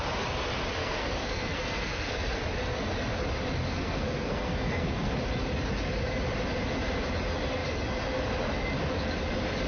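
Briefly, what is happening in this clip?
Freight train's autorack cars rolling past close by.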